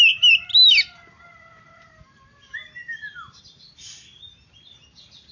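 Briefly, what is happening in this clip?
Oriental magpie-robin (kacer) singing.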